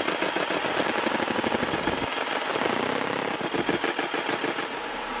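EM Smart Basic 1 20 W galvo fibre laser marking a metal block, its pulsed beam ablating the surface with a fast, dense crackling buzz. The crackle eases slightly near the end as the beam moves on to another part of the design.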